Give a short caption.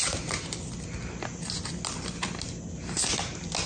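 A Pokémon trading-card pack being opened and its cards handled and set down: rustling and crinkling of the wrapper, with scattered sharp clicks and taps.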